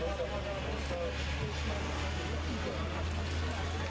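A heavy lorry driving past, a steady low rumble throughout, with voices calling and talking over it.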